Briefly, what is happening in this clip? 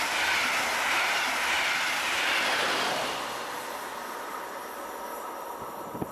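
Red DB double-deck regional passenger train passing at speed.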